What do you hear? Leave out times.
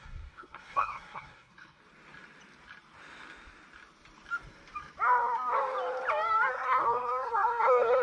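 A pack of Ariégeois scent hounds baying on a trail in repeated bursts of voice.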